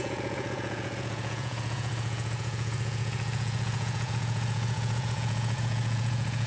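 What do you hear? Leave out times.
Ducati 959 Panigale's Superquadro L-twin on its stock exhaust.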